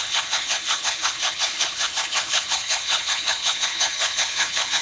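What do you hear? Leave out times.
Märklin H0 model steam locomotive's sound decoder playing a steady, rhythmic steam chuff as the locomotive runs under load.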